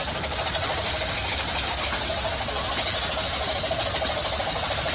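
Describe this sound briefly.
A 15-inch-gauge miniature railway train running along the track, heard from beside the open coach window: a loud, steady rumble of the wheels on the rails.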